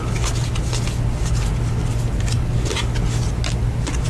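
2019 Diamond Kings baseball cards being handled, slid and flipped through a stack by hand, giving light, irregular snaps and ticks as each card moves. A steady low hum runs underneath.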